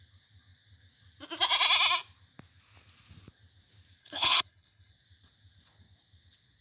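Goat doe in labour bleating twice: a long wavering bleat, then a short one about two seconds later.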